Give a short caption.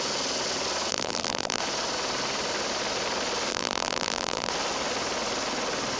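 Rescue helicopter hovering low close by: very loud, steady rotor and turbine noise with a fast, even beat of the blades.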